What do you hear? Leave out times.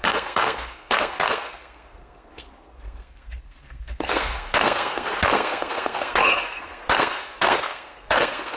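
Rapid 9 mm pistol fire from an S&W M&P9 Pro during a timed practical-shooting stage: shots come mostly in quick pairs and short strings.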